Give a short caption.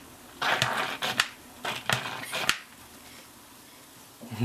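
Half-frozen, slushy cola being worked out of a plastic Coca-Cola Zero bottle into a ceramic dish.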